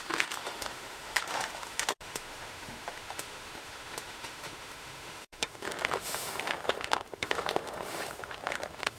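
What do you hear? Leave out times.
Mussels cooking in a steaming wok: a dense crackling sizzle and bubbling, with shells clattering against the wok and against each other as they are stirred. The sound breaks off briefly at a few cuts.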